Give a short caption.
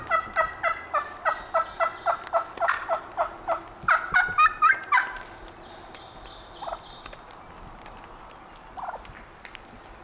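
Wild turkey hen calling.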